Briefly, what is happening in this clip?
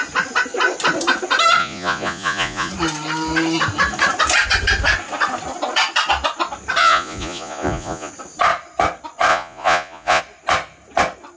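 Hens clucking and cackling.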